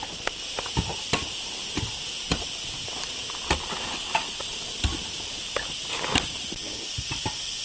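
Steady high-pitched insect buzzing in summer heat, over irregular sharp clicks and knocks.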